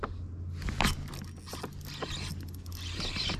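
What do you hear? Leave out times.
Spinning rod and reel being handled.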